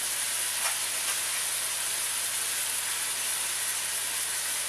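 Steady hiss over a low hum from cooking on the hob, with a couple of light clicks about half a second in.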